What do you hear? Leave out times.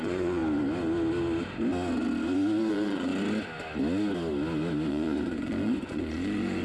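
Sherco 250 SE Factory two-stroke dirt bike engine revving up and down hard under load on a climb, its pitch rising and falling with the throttle.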